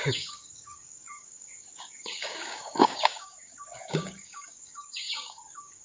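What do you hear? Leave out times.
Steady high-pitched insect drone with scattered short bird chirps.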